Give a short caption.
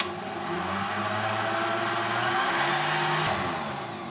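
Countertop blender mixing a fruit smoothie with added protein powder: a few clicks as the side knob is turned.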